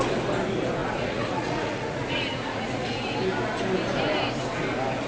Cl., Medellín, Antioquia, Colombia - Ambiente Zona Comidas Facultad Ingenierias | wallas
Descripción: Zona de comidas de la Facultad de Ingenieras de la Universidad de Medellín.
Sonido tónico: personas hablando, platos, cubiertos y sillas siendo arrastradas.
Señal sonora: avión pasando y fuente.
Técnica: Zoom H6 & XY
Alejandra Flórez, Alejandra Giraldo, Mariantonia Mejía, Miguel Cartagena, Santiago Madera.